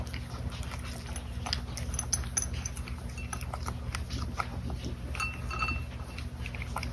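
A cat crunching dry kibble: faint, irregular crunches and clicks over a low, steady hum.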